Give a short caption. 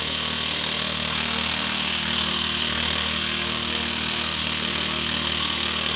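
Riding lawn tractor's engine running at a steady, unchanging speed while its rear tyre spins in place against a brick, with a steady hiss over the engine note.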